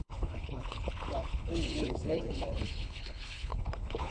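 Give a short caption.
Water sloshing and splashing around a small boat over a steady low rumble, with scattered small clicks.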